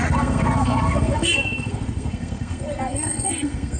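Indistinct voices calling out over a steady low rumble, with one sharp click about one and a half seconds in.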